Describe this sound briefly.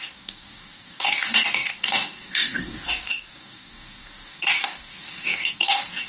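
A metal spoon clinking quickly and repeatedly against a drinking glass, stirring baking soda slaked with white wine vinegar, with a ringing glassy tone.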